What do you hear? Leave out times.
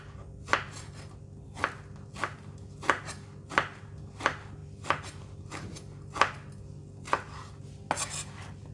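Chef's knife chopping peeled luffa (ridged gourd) into chunks on a wooden cutting board.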